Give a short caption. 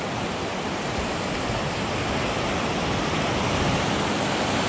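Ocean surf.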